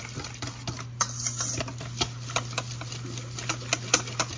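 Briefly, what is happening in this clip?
Icing of melted butter, powdered sugar and 7-Up being stirred in a bowl.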